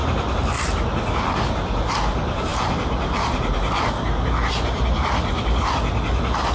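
Shetland sheepdog panting steadily, a soft breath a little more often than once a second, over a low rumble.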